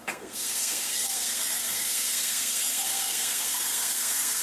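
Kitchen tap running steadily through a water filter into a measuring cup, starting just after a short click about half a second in.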